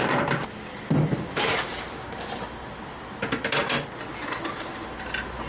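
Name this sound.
dishes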